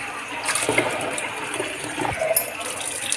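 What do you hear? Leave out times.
Dishwashing at a kitchen sink: a few clinks of dishes against the sink.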